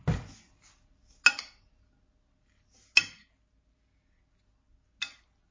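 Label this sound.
spoon and bowl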